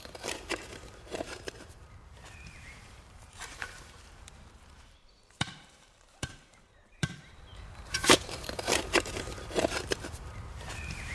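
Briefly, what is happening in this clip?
Shovel blade chopping and cutting into forest soil.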